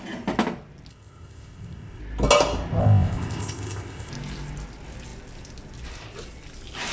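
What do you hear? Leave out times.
Hands handling a raw chicken being deboned: wet rustling of skin and meat, with a few knocks and clatters against a bowl and a stainless-steel counter.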